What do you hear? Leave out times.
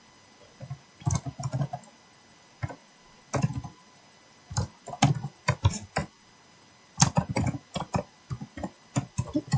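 Typing on a computer keyboard.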